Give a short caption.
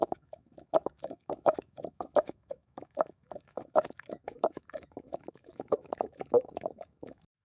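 Fried chana dal, garlic, chillies and curry leaves being pounded to a chutney in a granite stone mortar.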